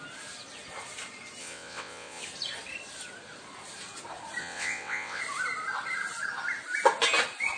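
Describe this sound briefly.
Small birds chirping and twittering.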